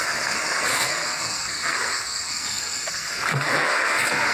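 Sea waves washing over a pebble beach, a steady hiss that swells and ebbs every second or two, with a brief knock about three and a half seconds in.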